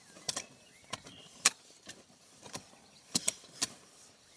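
Heavy hand hoes striking the soil during hand digging: about seven sharp, irregularly spaced strikes, the loudest about a third of the way in.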